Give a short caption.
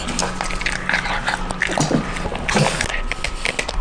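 Italian greyhound eating and chewing, heard close up: an irregular run of short bites and chewing clicks.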